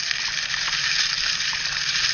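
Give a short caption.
Electric mountain bike riding over a loose dirt and gravel trail: tyres crunching and hissing steadily, with scattered small clicks and knocks.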